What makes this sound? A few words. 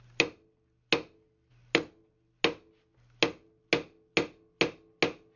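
hammer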